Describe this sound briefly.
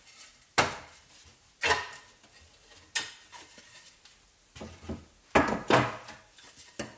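Wooden boards knocking and clattering on a wooden workbench as a dowelled butt joint is wiggled apart and the pieces are set down. The knocks are scattered.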